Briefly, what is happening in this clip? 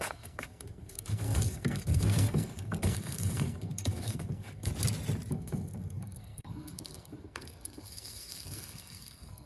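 Wood fire crackling.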